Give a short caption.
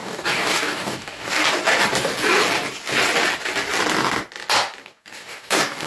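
Latex 260 modelling balloons squeaking and rubbing against each other and the hands as they are twisted and wrapped.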